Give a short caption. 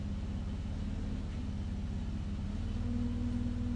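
Forklift engine idling steadily.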